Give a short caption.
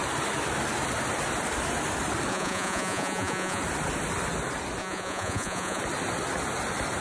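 Small rocky creek rushing and splashing over stones and low cascades: a steady hiss of running water.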